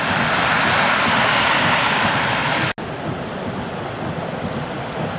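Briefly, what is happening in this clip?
Cars driving through a flooded street, their tyres throwing up water, over the steady hiss of heavy rain.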